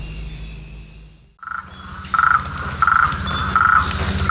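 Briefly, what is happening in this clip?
Rainforest insects droning steadily at a high pitch over a low hum.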